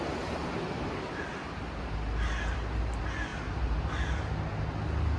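A bird calling four times, short calls about a second apart, over a steady low rumble of wind or distant traffic.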